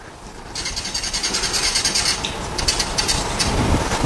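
Felt-tip marker writing on a whiteboard: scratchy squeaking in quick short strokes, starting about a second in.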